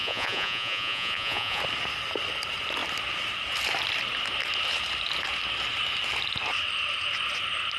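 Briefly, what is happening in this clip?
Grass and brush rustling and snapping underfoot over a steady, high-pitched night chorus of calling frogs and insects.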